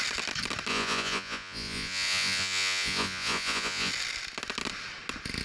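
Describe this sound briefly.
Fireworks display: sharp bangs and dense crackling from aerial shells.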